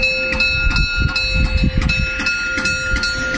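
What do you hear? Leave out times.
Narrow-gauge steam locomotive moving slowly on the track: a low rumble under rapid, regular clicking and a few steady tones.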